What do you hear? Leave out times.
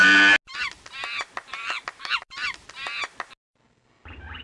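Elk bugle.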